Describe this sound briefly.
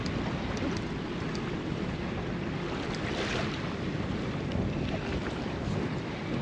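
Wind buffeting the microphone over small waves lapping at a boat, a steady low rushing.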